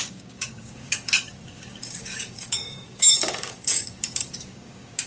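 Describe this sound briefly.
Metal clinks and rattles of pliers and a sink pop-up drain's perforated clevis strap and rod being handled, in irregular clusters of sharp clicks.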